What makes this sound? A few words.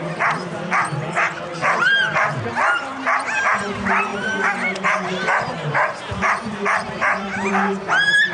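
dog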